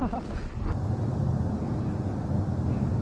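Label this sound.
person whooping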